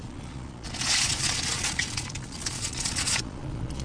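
Paper sandwich wrapper crinkling as a burger is handled, from about a second in until a little after three seconds.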